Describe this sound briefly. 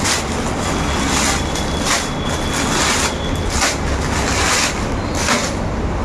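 Plastic courier mailer and cellophane saree packets rustling and crinkling in short irregular bursts as they are handled.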